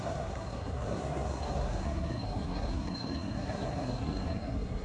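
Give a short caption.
City street traffic.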